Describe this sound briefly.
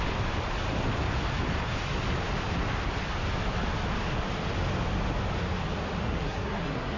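Saen Saep canal express boat under way: its diesel engine drones steadily under loud rushing water and wind buffeting the microphone.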